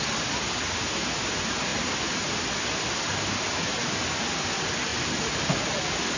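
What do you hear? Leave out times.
Steady, even rushing noise that holds the same level throughout.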